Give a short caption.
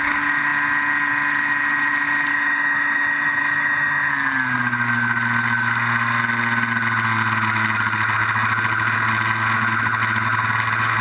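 Brushless electric motor and propeller of a Skywalker 1680 FPV plane, recorded in flight by the onboard camera: a steady whining hum.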